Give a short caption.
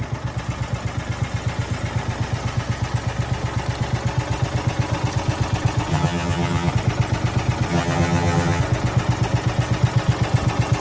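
A small motorboat's engine running steadily with an even, rapid pulse as the boat moves along a canal.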